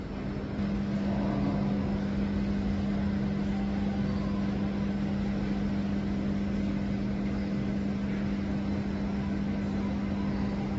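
Steady low mechanical hum of machinery in an empty underground metro station, over faint background hiss; it sets in abruptly about half a second in and then holds unchanged.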